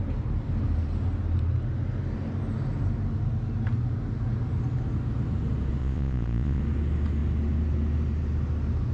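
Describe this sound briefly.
Steady low rumble of an idling vehicle engine, with faint clicks over it.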